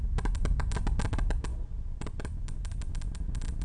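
Falcon 9 rocket's first-stage engines heard from afar: a deep rumble with rapid, irregular crackling.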